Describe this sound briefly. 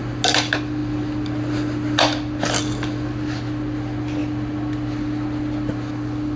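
Metal tire irons clinking against a scooter wheel's metal rim and each other while a 10-inch tire bead is pried over the rim: a few scattered sharp clinks.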